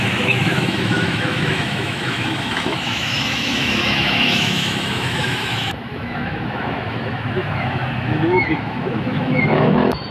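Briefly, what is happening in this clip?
Steady background hum of running motor vehicles mixed with indistinct voices, with a few faint metal clicks from hand tools on engine parts.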